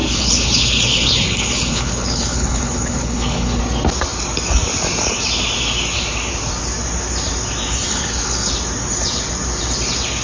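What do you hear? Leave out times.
Small birds chirping and twittering over a steady low background hum.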